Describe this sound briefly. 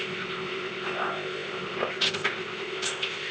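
Steady kitchen hum with one constant low tone, broken by a few light knocks and clinks of cooking utensils and a frying pan.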